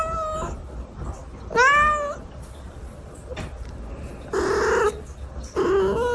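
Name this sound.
cat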